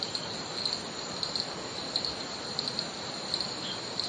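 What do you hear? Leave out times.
An insect shrilling steadily at a high pitch with a pulsing texture.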